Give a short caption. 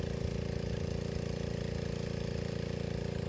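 An engine running steadily at an even, unchanging speed.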